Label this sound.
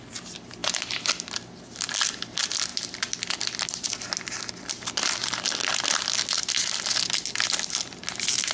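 card pack wrapper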